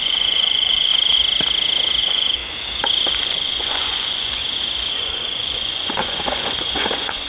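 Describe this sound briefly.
Night insects calling steadily in a high, shrill trill.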